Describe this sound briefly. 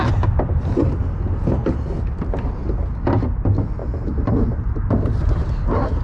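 Irregular clicks, knocks and rustles of hands working a wire and a fishing stick down through a hole in a boat's carpeted battery compartment.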